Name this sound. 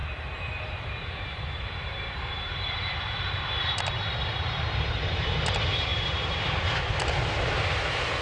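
jet engine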